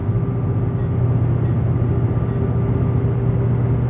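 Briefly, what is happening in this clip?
Tugboat's diesel engine running steadily.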